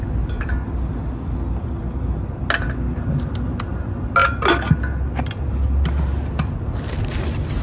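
Camp cookware and utensils being handled: a few scattered light clinks and knocks, the loudest cluster about four and a half seconds in, over a low steady background rumble.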